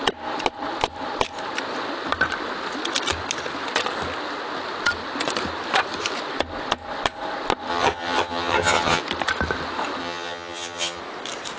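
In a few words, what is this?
firewood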